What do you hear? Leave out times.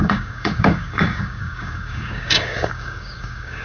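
Silicone pop-it fidget toy having its bubbles pushed through by a finger.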